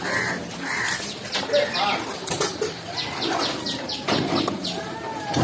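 Close-miked eating sounds: wet chewing and repeated sharp lip smacks and mouth clicks as rice and pork curry are eaten by hand.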